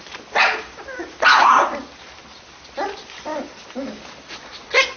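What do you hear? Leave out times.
Two-week-old puppies squealing and whimpering in many short, high calls as they root for their mother's teats to nurse, with a few sharp knocks in between.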